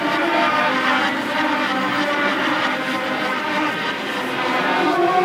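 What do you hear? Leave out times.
Steady underground station ambience with a train running, starting suddenly out of silence.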